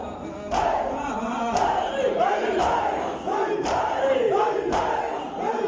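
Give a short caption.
Crowd of men chanting a noha in unison while beating their chests in matam.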